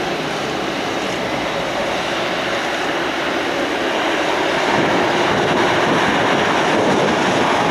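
Jet airliner's engines at takeoff power during the takeoff roll and liftoff: a steady rushing roar that grows louder and rougher, with crackle, from about halfway through.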